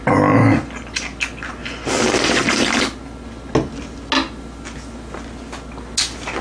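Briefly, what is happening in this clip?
Slurping ox-bone soup (gomtang) straight from the rim of a metal pan.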